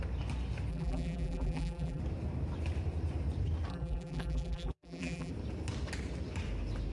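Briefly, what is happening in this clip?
Footfalls of people skipping with high knees on a rubberized running track, scattered light taps and thumps over a steady low rumble.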